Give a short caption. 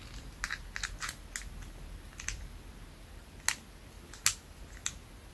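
Scattered small clicks and taps of the plastic parts of a disassembled spinning reel being handled and fitted together.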